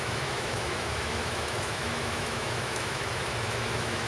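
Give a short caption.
Steady rain hiss with a low rumble.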